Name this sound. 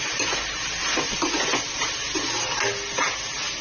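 stirring pan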